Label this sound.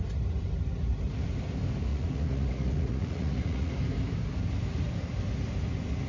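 farm machinery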